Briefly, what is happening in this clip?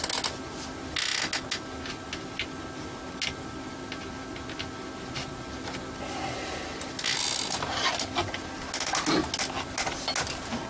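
Multimeter test leads and plugs being handled and connected: scattered clicks, taps and short rustling scrapes, coming in a few clusters, with a faint steady hum underneath.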